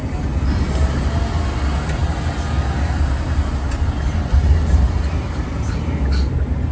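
A vehicle running, with a steady low rumble.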